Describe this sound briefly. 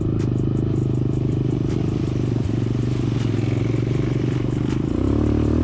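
Eagle Motorsport 250cc quad bike engine running under load on a rocky climb, the revs rising and falling in places. Stones click and clatter under the tyres.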